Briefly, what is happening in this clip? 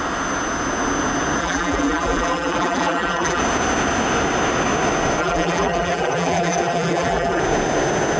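Jet aircraft engines at takeoff.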